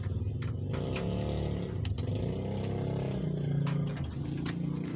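An engine running at a low, steady pitch that steps up and down a few times, with a couple of sharp metallic clicks about one and a half seconds in.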